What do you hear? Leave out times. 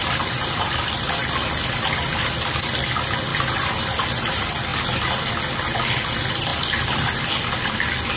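Thin stream of water from a wall-mounted tap running into a ceramic wash basin: a faint, steady splashing, with tiny drip-like flecks in it.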